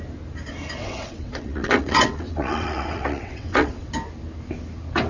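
Irregular light metallic clicks and taps as a bicycle pedal is turned by hand to thread it into the crank arm, with a brief rasp about halfway through.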